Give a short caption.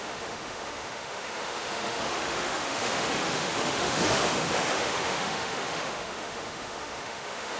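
Surf washing in and drawing back.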